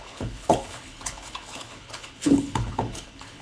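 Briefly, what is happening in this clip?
A sealed trading-card box being opened and its contents handled. Scattered taps and clicks of cardboard and hard plastic card holders.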